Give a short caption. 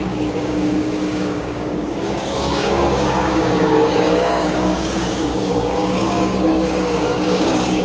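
Several 410 sprint car V8 engines running on the dirt oval during hot laps.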